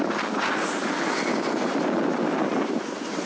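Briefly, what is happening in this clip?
Rushing wind and traffic noise heard from the back of a moving motorbike.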